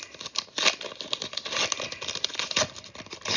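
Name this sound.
packaging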